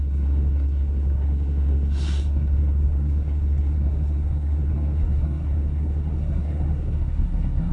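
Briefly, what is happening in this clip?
Heavy diesel dump truck's engine and drivetrain heard from inside the cab while driving: a steady, deep drone. A few short hisses cut through it.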